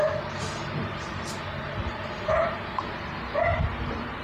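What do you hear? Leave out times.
Three short pitched animal calls, the first the longest, over a low steady hum.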